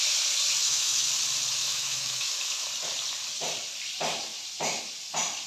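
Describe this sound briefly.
Whole marinated tilapia slid into hot oil in a kadai, the oil sizzling loudly at once and slowly settling.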